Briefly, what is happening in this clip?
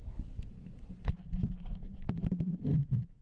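Pool water sloshing and gurgling against a GoPro's housing as it rides at and below the surface, heard as a muffled low rumble with scattered sharp clicks and knocks.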